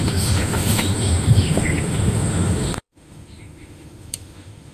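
Outdoor ambience of a steady high-pitched insect drone with a few faint bird chirps and light clicks. About three seconds in it cuts off abruptly to a much quieter background, with a single sharp click a little later.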